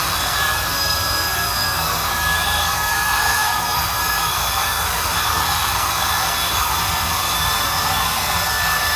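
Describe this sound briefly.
Small portable electric air pump running steadily with a high whine, inflating a chamber of an inflatable kayak.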